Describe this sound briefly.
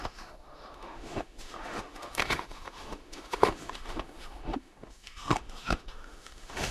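Crunching and chewing of colourful shaved ice, dense crackling bites one after another.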